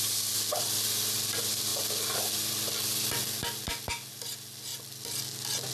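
Washed rice frying in chicken oil with sautéed garlic, onion and ginger in a stainless steel pressure cooker pot, stirred with a metal spoon: a steady sizzle with scraping. About three seconds in, the spoon knocks sharply against the pot four times, and after that the sizzle is quieter, with light clicks.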